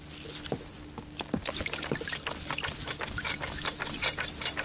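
Water splashing and pouring off a fishing landing net as its mesh is swept through the water and lifted out, a busy run of splashes and drips that cuts off suddenly near the end.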